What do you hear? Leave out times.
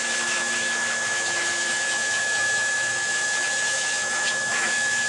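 Dog-grooming dryer blowing steadily on a standard poodle's coat: a constant rush of air with a steady high whine from the motor.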